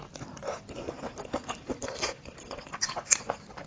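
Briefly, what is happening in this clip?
Close-up wet chewing of grilled oysters in garlic sauce, with many sharp little mouth clicks.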